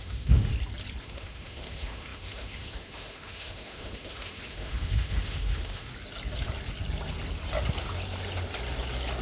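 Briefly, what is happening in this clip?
Garden pond water trickling steadily, with scattered low rumbles underneath.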